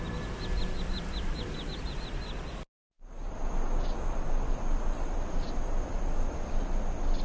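Outdoor nature ambience. A quick run of short high chirps for about three seconds is followed by a brief dropout. Then come a steady high insect drone and a background hiss.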